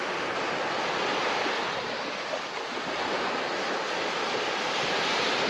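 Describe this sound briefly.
Sea surf washing onto the beach: a steady rush of noise that swells and eases slightly.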